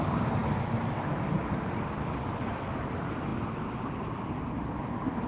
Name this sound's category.
Sound effects > Vehicles